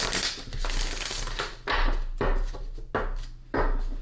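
Deck of tarot cards being shuffled by hand: a rush of riffling for the first second and a half, then several sharp slaps as the cards are cut and tapped together.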